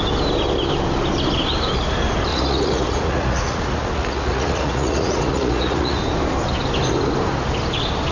The Broad Walk, Regent's Park, London, UK - Early runners and birds on Regent's Park, London.
On the Broad Walk in Regent's Park, London. Birds, runners, planes above, a fountain in the distance.
20 January 2022, 07:04